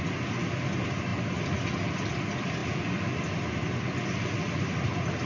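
Gas stove burner heating a covered wok of chicken simmering in water: a steady low rumbling hiss without a break.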